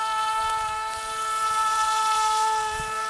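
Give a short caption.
Radio-controlled model boat's motor and propeller running at speed.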